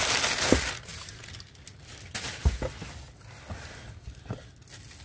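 Brown kraft packing paper rustling and crumpling as it is pulled out of a cardboard box, loudest in the first second. A few light knocks and crinkles follow as a shrink-wrapped box is lifted out.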